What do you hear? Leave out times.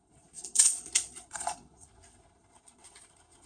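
Crisp fried papad being broken by hand and dropped into a pot of dal, crackling and crunching in short irregular bursts.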